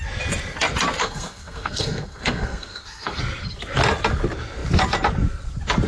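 Gravel bike clattering over a rough track: irregular sharp knocks and rattles over a steady low rumble.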